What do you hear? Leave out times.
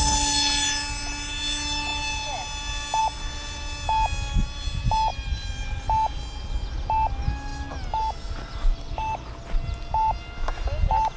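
Electric motor and three-blade propeller of an E-flite AeroScout RC trainer plane whining as the throttle is opened for takeoff.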